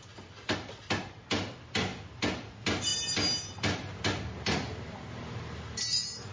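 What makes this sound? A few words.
hammer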